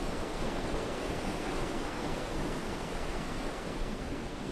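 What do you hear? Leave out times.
Steady rushing noise of surf and wind on an ocean beach.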